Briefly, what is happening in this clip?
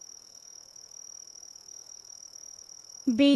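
Crickets chirring faintly in a steady, unbroken high-pitched trill: a night-time insect ambience.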